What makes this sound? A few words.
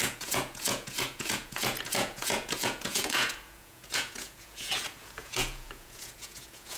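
playing cards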